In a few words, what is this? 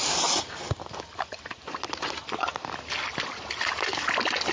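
splashing and footsteps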